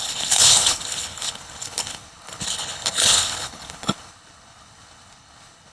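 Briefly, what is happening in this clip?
Rustling and crackling noises.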